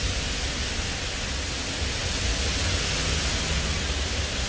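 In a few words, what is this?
rain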